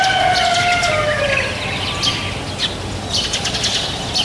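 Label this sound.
rooster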